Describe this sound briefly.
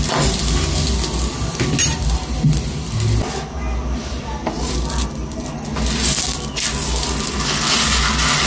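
Carrot chapati cooking on a hot flat pan, with a steady faint sizzle and a few sharp clicks of a metal spatula against the pan.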